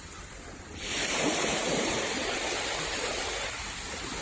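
Ocean surf washing ashore, a steady rush of waves that swells about a second in and then slowly eases.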